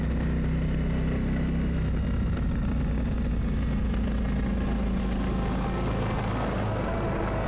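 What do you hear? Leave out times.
Motorcycle engine running steadily under way, with road and wind noise.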